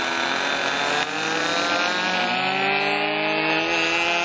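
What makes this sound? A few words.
model airplane engine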